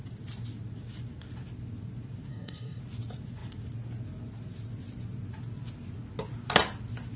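Scissors making small snips in a piece of pulp-cardboard egg tray: faint, scattered clicks over a low steady hum. Near the end comes a louder knock as the scissors are laid down on the table.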